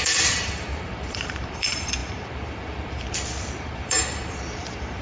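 Metal power steering pump parts clinking against each other as they are handled: a loud ringing clink just after the start, two lighter clicks near two seconds in, and another ringing clink about four seconds in.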